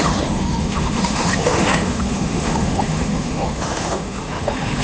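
Water splashing and sloshing as a person wades through a shallow, muddy creek, with the loudest splashes near the start and about two seconds in, over a steady low rumble.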